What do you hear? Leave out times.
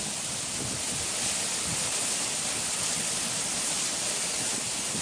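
Waterfall pouring down rock: a steady rushing hiss.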